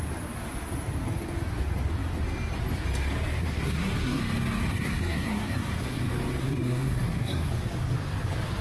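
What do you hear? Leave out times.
Street traffic: motor vehicle engines running and passing in a steady rumble.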